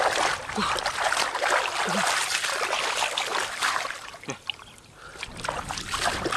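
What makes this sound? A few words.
water splash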